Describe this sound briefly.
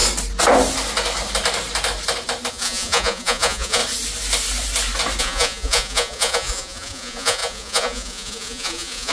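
A whiteboard eraser being rubbed across a whiteboard.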